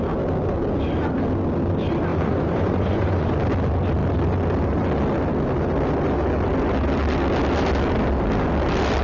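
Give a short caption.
H-IIA 202 rocket in powered climb, its LE-7A main engine and two solid rocket boosters at full thrust: a loud, steady, deep roar with crackles now and then.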